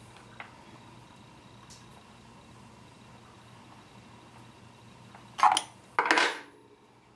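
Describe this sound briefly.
Light metallic clinks and ticks of a small 5/16 wrench working a Chicago-style screw on a Hi-Point 995 carbine's receiver shroud.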